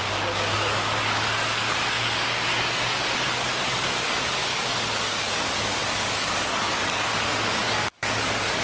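Steady rushing of floodwater across a flooded road, with a faint low hum of a vehicle in the first half. The sound cuts out briefly twice near the end.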